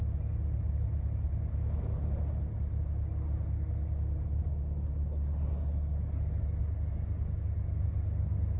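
Steady low engine rumble and road noise of a heavy vehicle moving slowly, heard from inside its cab.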